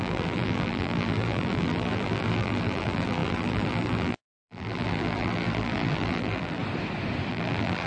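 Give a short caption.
Glacial lake outburst flood.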